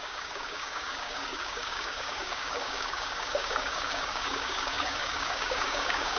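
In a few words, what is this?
stream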